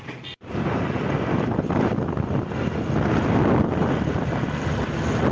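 Hero Honda CBZ Xtreme motorcycle on the move at about 60 km/h: its single-cylinder engine running under load, mixed with heavy wind rush on the microphone, starting suddenly about half a second in. No humming from the speedometer, whose fault has just been repaired.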